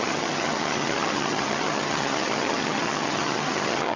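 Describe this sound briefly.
Whitewater river rapids rushing: a steady, dense roar of water.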